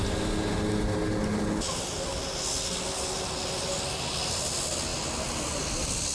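Steady pitched drone of a radio-controlled model airplane's motor and propeller, which cuts off abruptly about one and a half seconds in, leaving a fainter, even background hiss.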